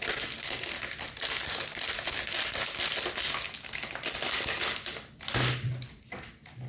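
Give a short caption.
Plastic food wrapper crinkling in the hands as a packaged donut is squeezed and turned.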